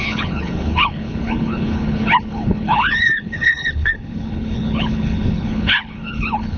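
Two dogs scuffling, with short high yips and whimpers and a longer whine about two and a half seconds in, over a steady low hum.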